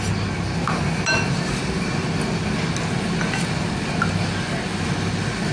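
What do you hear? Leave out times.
Metal spoon clinking against a ribbed glass bowl while stirring a thin flour batter: a handful of light, scattered clinks.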